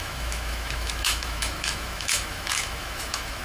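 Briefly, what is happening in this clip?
Plastic Rubik's cube being turned fast in the hands during a timed solve.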